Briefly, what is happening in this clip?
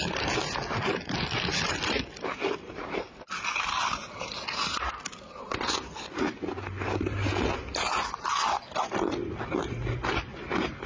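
A person biting and chewing chunks of refrozen freezer frost: dense, continuous crunching.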